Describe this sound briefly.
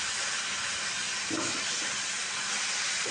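Semai (fried vermicelli) with sugar and milk sizzling with a steady hiss in a nonstick frying pan as it is stirred with a silicone spatula, the sweetened liquid cooking off as the semai dries.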